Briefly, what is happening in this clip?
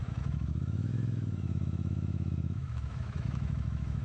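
Royal Enfield Super Meteor 650's parallel-twin engine running at low speed, heard from on the bike.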